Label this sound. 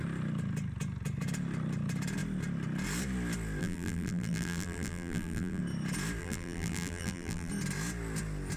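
motorcycle engine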